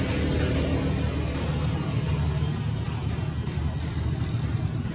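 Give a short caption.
A steady low hum of a running motor.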